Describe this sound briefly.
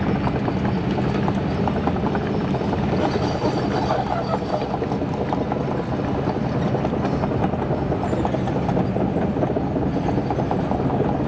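Two Kobelco crawler excavators travelling under their own power, their diesel engines running steadily while the steel tracks clatter continuously, with a faint wavering whine over the top.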